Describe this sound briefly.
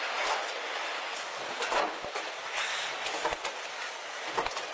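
Factory floor of a robotic car-body assembly line.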